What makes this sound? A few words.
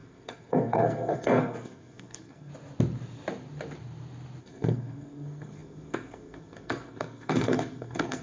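helmet visor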